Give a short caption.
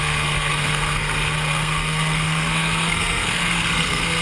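Formula 3 single-seater's engine heard from the cockpit, running at speed.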